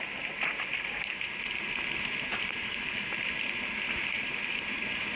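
Underwater ambience picked up through a camera housing: a steady hiss with scattered sharp crackling clicks throughout.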